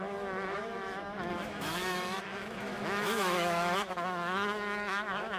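Motocross dirt bike engines revving hard, the pitch climbing and dropping again and again as the throttle is worked, with more than one engine heard at once.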